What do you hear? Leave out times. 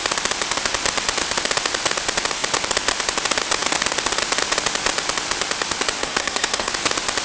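Steady crackling hiss of radio static, strongest in the highs, with no motor or voice in it: the empty audio channel of an analog 1.2 GHz FPV video receiver.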